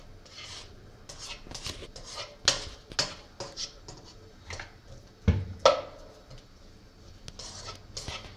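Spatula scraping and knocking against a non-stick wok while stirring chopped onions in oil, in short irregular strokes, with two louder knocks a little after halfway.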